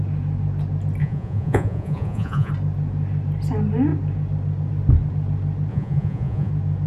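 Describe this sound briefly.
A metal ladle clinking against a stainless-steel pot and glass jars, about nine short sharp clinks spread through, with liquid pouring as vinegar brine is ladled over sliced young ginger in the jars. A steady low hum runs underneath.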